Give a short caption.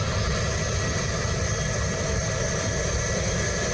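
Jet airliner engines running steadily. A constant rush of noise carries several thin whining tones on top, holding their pitch without rising or falling.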